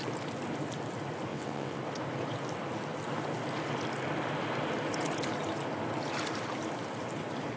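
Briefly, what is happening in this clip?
Steady, faint rush of seawater washing and trickling over rocks, with a few short hissing splashes.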